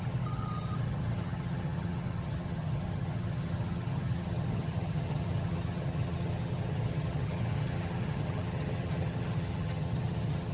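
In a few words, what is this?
diesel engine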